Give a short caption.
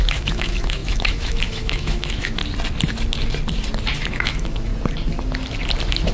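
Two cats gnawing and chewing on a shared stick.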